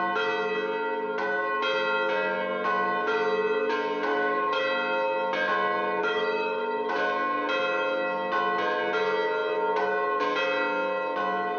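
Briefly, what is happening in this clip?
Three swinging church bells of 900, 500 and 350 kg, tuned f', A-sharp' and c'' and cast by the Huta Małapanew foundry in Ozimek, ringing together.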